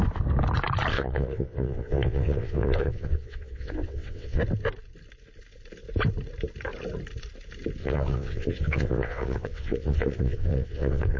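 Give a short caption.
Underwater sound through a camera housing: a steady low rumble of moving water with scattered clicks and knocks.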